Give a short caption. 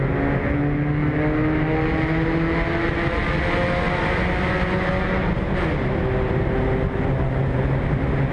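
Car engine and exhaust pulling steadily while driving through a road tunnel.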